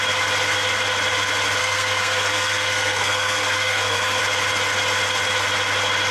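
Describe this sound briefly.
Metal lathe running steadily with its chuck spinning, a steady mechanical whine with several held tones from the motor and gearing.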